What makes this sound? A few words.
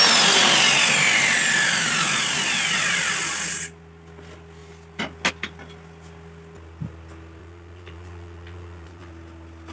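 table saw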